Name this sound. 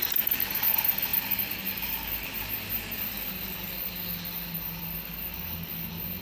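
toy train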